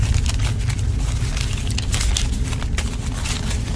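Cloth rustling and scratching in quick irregular strokes as hands work a sewn bow tie piece right side out, the fabric and its interfacing sliding and rubbing over themselves. A low steady hum runs underneath.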